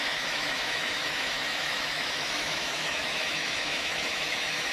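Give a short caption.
Sawmill band saw running steadily, its blade sawing lengthwise through a large timber block: an even, unbroken hiss and whine with no pauses.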